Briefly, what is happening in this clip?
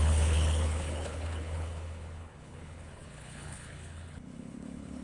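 Diesel container truck passing close by.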